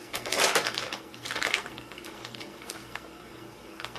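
Clear plastic packaging around a wax melt crinkling as it is handled, loudest in the first two seconds, with a few light clicks near the end.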